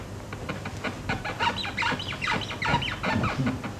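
Quick, irregular light clicks of table tennis bat and ball, mixed around the middle with clusters of short falling squeaks.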